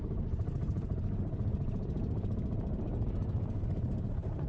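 Outrigger boat's engine running steadily at cruising speed, with a low, even chugging and the rush of water along the hull.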